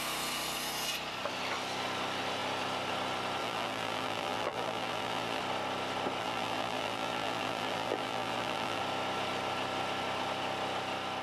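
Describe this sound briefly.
Portable generator running steadily throughout.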